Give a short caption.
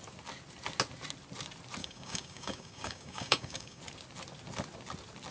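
Wood fire crackling under a wire grill of roasting caterpillars and pupae.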